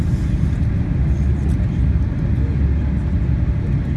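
Cabin noise inside an Airbus A380 taxiing: a steady low rumble from the engines at low thrust and the rolling airliner.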